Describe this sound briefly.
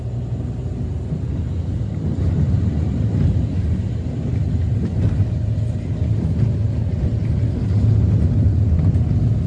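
Steady low engine and road rumble from inside a moving car.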